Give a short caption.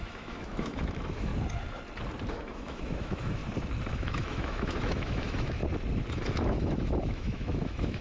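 Wind rushing over the microphone of a camera riding on a mountain bike going downhill, with tyres on a dirt trail and frequent rattling knocks as the bike runs over bumps.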